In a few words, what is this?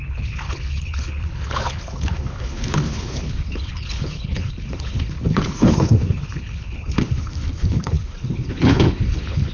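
kayak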